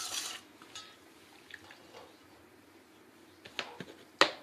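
Stainless steel kitchenware being handled. A short hissy rustle comes at the start, then a few faint clinks, and several sharp clinks of steel bowls and utensils near the end.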